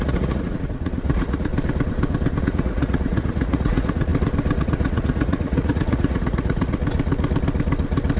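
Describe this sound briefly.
Motorcycle engine running steadily while riding.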